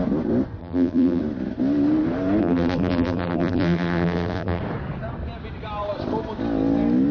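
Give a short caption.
Enduro motorcycle engine heard from on board under race throttle, its revs climbing and dropping again and again as the rider accelerates and shifts through the mud.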